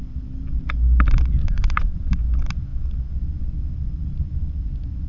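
Low rumble inside the cabin of a Porsche Macan as it drives over a rough sandy dirt track. The rumble swells about half a second in, with a quick cluster of knocks and rattles from bumps until about two and a half seconds in, and one more knock near the end.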